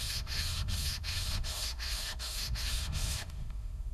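Small piece of argillite ground back and forth on a wet sandstone slab, rounding its edge: a quick run of rasping strokes, about three or four a second, that stops about three and a half seconds in.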